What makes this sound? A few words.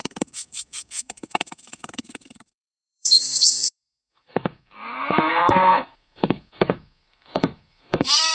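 cow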